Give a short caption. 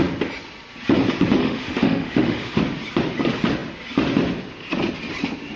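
A remote-control car's small electric motor whirring in short, irregular stop-start bursts, with frequent knocks and rattles.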